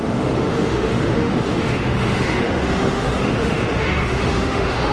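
New York City subway train pulling away on curved track: a steady rumble of wheels on rail, with a few brief faint wheel squeals.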